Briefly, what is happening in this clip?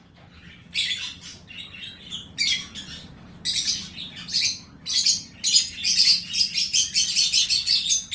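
Hagoromo (frizzle) budgerigars chattering in rapid high chirps and warbles.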